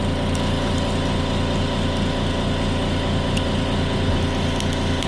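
Steady low electrical-sounding hum, with a few faint sharp clicks, two of them close together near the end.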